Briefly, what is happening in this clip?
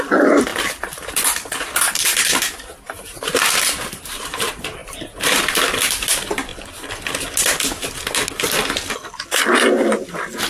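Miniature poodle puppies playing, crackling and knocking an empty plastic bottle on paving stones, with small puppy barks and whimpers now and then.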